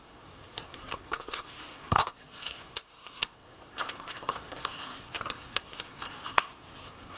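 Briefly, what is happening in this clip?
Paper and card being folded and handled on a tabletop.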